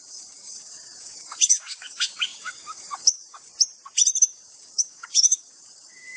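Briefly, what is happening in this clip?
White-rumped shama singing.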